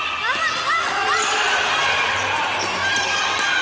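Sneakers squeaking on a polished indoor futsal court as players run and turn: a cluster of short squeaks in the first second or so and more near the end, over spectators' voices.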